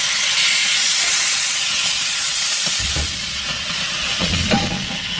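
Venison backstrap searing in a smoking-hot cast-iron skillet over charcoal: a steady, loud sizzle, the sound of a pan hot enough for a quick hard sear. A few low bumps come in the second half.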